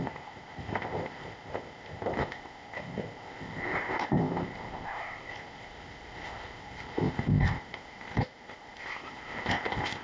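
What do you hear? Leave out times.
Footsteps and irregular knocks and clicks of someone walking through a house.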